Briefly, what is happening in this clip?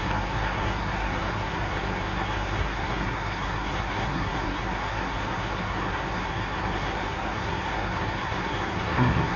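Diesel engine of a Mercedes-Benz 8x6 dump truck running steadily, driving the hydraulic hoist as the tipper body rises.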